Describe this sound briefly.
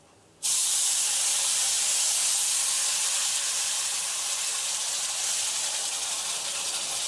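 Water poured into a hot stainless steel pan of roasted semolina, hissing loudly as it hits the hot pan and flashes to steam, the step where water is added to make upma.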